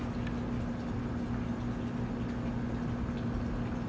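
A steady mechanical hum over a low rumble, with a few faint clicks.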